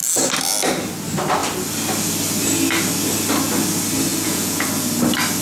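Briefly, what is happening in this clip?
Hand-worked rose engine clicking and clunking as it engine-turns a watch dial.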